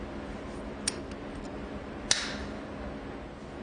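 Steel locking pliers working on a square steel tube: three sharp metallic clicks as the jaws are locked and released. The loudest comes about two seconds in and rings briefly, all over a steady low hum.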